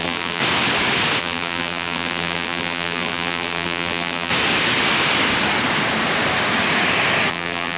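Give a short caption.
Spring water rushing and splashing over rocks and small cascades in a steady, unbroken rush.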